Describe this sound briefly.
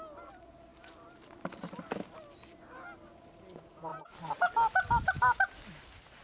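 Canada goose honking.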